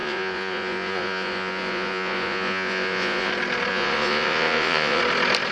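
John Deere 332G skid steer's Yanmar four-cylinder diesel engine running at a steady speed, growing gradually louder, with a few faint clicks.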